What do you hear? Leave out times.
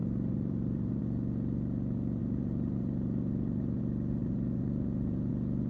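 Triumph Scrambler 1200 XC's 1200 cc parallel-twin engine under way, heard raw from the rider's seat.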